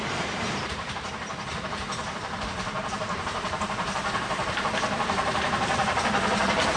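Double-headed narrow-gauge steam train approaching, two small steam tank engines working up the line with rapid exhaust beats and rail clatter that grow steadily louder.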